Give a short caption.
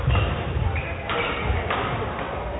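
Sports-hall background: indistinct voices with occasional soft thuds over a steady low rumble.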